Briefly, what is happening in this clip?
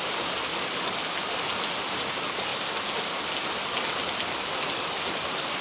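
Steady rain falling.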